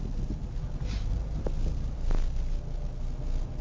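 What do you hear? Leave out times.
Steady low rumble of a car's engine and tyres on a wet road, heard inside the cabin, with a few light scattered taps.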